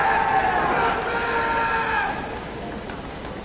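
A long, held 'woo' cheer from someone in the audience. It bends down in pitch and dies away about two seconds in, leaving quiet arena room noise.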